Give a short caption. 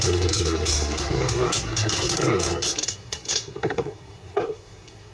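Electric centrifugal juicer's motor spinning down after being switched off.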